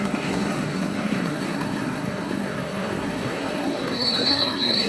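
Steady background noise with a low hum, and a short high-pitched warbling chirp a little past three and a half seconds in.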